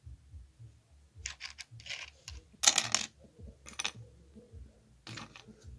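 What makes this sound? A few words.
LEGO pieces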